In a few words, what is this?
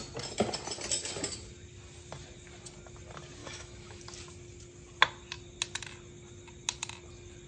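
metal clinks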